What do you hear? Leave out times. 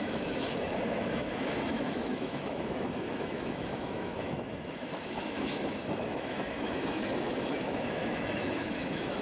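Freight train cars rolling past at speed: a steady rumble and hiss of steel wheels running on the rails, with a few brief high wheel squeals.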